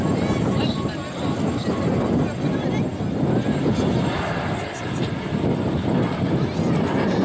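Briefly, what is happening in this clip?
Helicopter flying overhead.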